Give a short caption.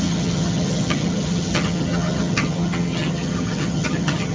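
Metal spatula scraping and clanking against a steel wok in irregular strokes as noodles are stir-fried, with a continuous sizzle from the hot pan over a steady low hum.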